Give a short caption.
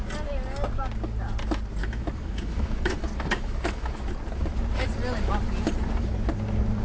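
Land Rover Discovery II's V8 running at a slow crawl, heard from inside the cab, with frequent knocks and rattles as the truck works over a rocky trail.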